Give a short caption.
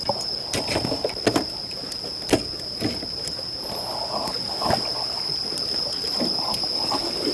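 Sea water sloshing and lapping against shore rocks, with scattered sharp clicks and knocks and a steady high-pitched whine.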